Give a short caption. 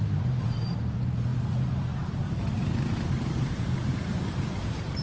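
Low, steady hum of a nearby motor vehicle's engine running, with street traffic noise under it.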